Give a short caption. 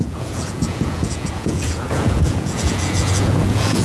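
Marker pen writing on a whiteboard.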